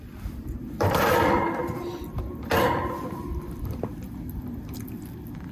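Two metallic clanks about a second and a half apart, each with a short ring after it: a wire grill rack knocking against a metal tray as it is handled. Fainter handling sounds follow.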